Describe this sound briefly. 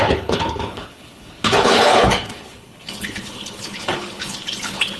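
Tap water running into a stainless-steel kitchen sink while raw chicken drumsticks are rinsed by hand under it.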